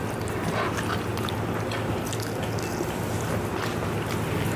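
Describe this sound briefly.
A person eating rice with dal and fish curry by hand close to a clip-on microphone: chewing, lip smacks and the wet squish of fingers working rice, as scattered short clicks over a low steady hum.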